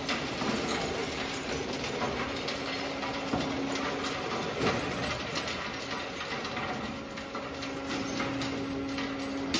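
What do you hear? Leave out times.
McIntyre 1300 BOSS engine cracker crushing scrap engines, with broken metal pieces clattering and knocking continuously onto its conveyor over a steady machine hum.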